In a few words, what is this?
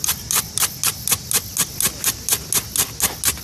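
ferro rod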